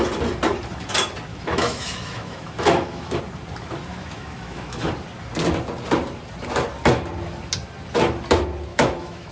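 A boiled lobster is handled and cut with a knife on a stainless-steel sink drainboard. There are about a dozen irregular knocks and clatters of shell and knife against the steel, over a steady low hum.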